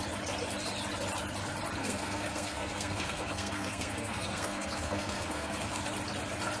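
Steady running water, an even splashing rush that does not change, with a faint low hum underneath.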